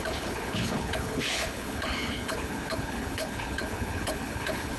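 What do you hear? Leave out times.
Antique mantel clock's brass pendulum movement ticking quietly and evenly.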